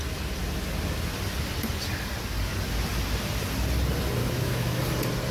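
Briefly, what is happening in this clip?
Steady workshop background hum with a few light clicks and taps, as of parts and tools being handled in a car's engine bay.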